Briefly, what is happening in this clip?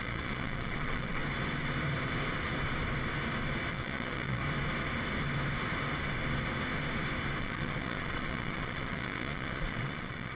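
Steady in-flight drone of a light propeller plane's engine mixed with wind rushing over a wing-mounted camera, unchanging throughout.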